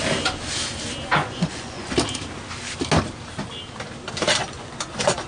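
Scattered sharp clicks and light knocks from handling a TV circuit board and soldering tools on a workbench, about five of them, the loudest about three seconds in, over faint room hiss.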